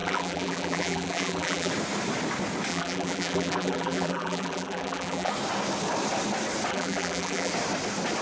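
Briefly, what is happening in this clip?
A steam-hauled passenger train on the move, heard close to the track from an open carriage window: a steady, loud rushing rumble of wheels running on the rails.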